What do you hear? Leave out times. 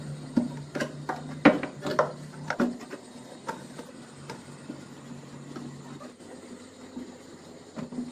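A cloth wiping and rubbing the plastic walls and shelves inside a refrigerator, with irregular small knocks and clicks.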